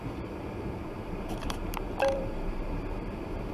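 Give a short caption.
Steady in-car noise of the engine and tyres on a wet road.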